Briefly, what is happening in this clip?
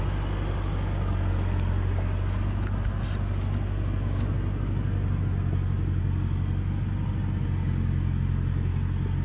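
Diesel engine of a truck loaded high with acacia logs, running steadily under heavy load as it crawls along a rough dirt track, its deep drone stepping up and down in pitch. Scattered clicks and rattles sound over it.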